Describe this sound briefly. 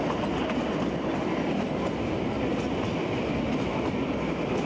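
Kalka–Shimla narrow-gauge toy train running, heard from inside a carriage beside the open window: the steady running noise of the coaches on the rails.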